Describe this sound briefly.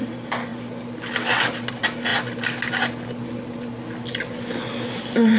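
Close-up eating sounds.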